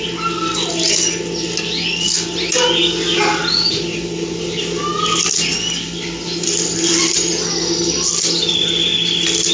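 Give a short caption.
A small songbird chirping.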